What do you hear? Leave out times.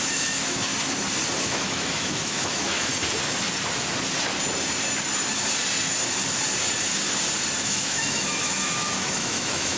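Sawmill machinery running in full operation: a steady, dense clatter of log conveyors and chain decks, with thin steady whines of saws and motors through it.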